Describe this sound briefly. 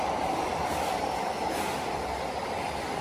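Keio 9000-series electric commuter train pulling into an underground station platform and rolling past, with a steady rumble of wheels on rail echoing off the tunnel walls.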